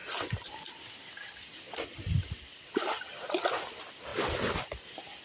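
Steady high chirring of night insects, crickets and the like, with scattered short clicks and brief rustles over it.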